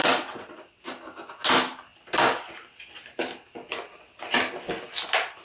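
Cardboard box being opened by hand: a string of short, sharp cardboard snaps and scrapes, about seven in all, as the flap is worked loose and the inner tray is slid out.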